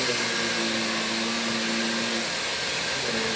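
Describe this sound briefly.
Steady whooshing hum of an electric fan or blower, with a low steady tone that sets in and drops out a few times.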